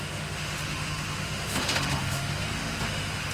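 Geoprobe direct-push drill rig's engine running steadily, with a couple of short knocks about one and a half and two and a half seconds in.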